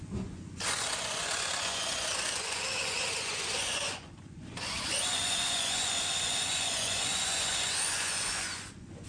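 DeWalt DCD709 20V Atomic brushless hammer drill, in drill mode, boring a spiral auger bit into stacked pine lumber. The motor whines steadily under load in two runs of about three and four seconds, with a short pause between them. Its pitch rises briefly near the end of the second run.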